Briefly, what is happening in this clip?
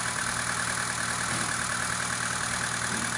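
Opel Astra F's X16SZR 1.6-litre eight-valve four-cylinder petrol engine idling steadily.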